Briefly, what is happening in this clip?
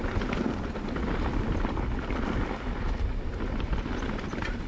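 Mountain bike descending rough dirt singletrack at speed: wind rushing over the GoPro's microphone and tyres rumbling over dirt and rocks, with frequent clatter from the bike over bumps.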